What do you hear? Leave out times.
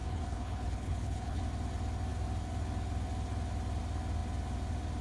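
Front-loading washing machine running its final rinse-and-spin cycle.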